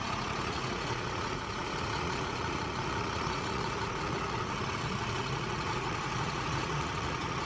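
Heavy vehicle engine idling steadily, heard close up.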